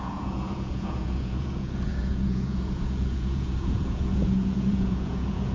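Chairlift running: a steady low mechanical hum and rumble from the haul cable and its machinery, swelling a little about four seconds in.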